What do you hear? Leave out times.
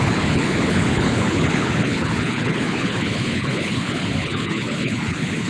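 Steady, even rush of wind and ocean surf.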